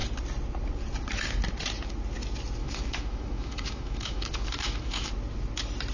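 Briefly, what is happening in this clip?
Irregular sharp clicks and crackles of a thin plastic clamshell tray being handled and pried open to take out a laptop RAM module.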